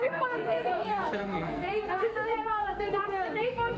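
A brief moment of silence, then several people talking over one another in lively conversation.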